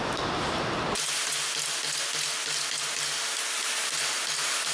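Metz hand-lever shrinker stretcher in a vise, shrinking a short folded metal strip into a curve: light metal clicks repeating about three a second from about a second in, over a faint hiss.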